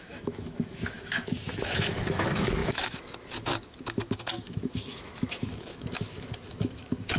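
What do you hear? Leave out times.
Rustling and footsteps through tall grass and brush, with frequent clicks and knocks from a folding aluminium fishing platform and its leg poles being carried and handled.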